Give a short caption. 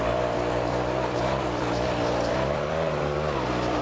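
Small engine of a motorized ski-propulsion belt-track unit running, its pitch rising and falling as the throttle is worked.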